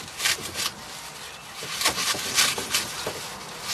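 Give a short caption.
Knife chopping a bunch of wild garlic leaves on a wooden chopping board: irregular sharp strikes on the board over the rustle of the leaves being handled.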